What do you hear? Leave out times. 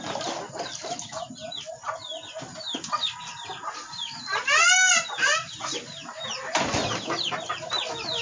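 Chickens clucking and chirping.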